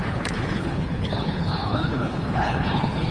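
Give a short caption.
Steady murmur of a crowd in an indoor sports arena.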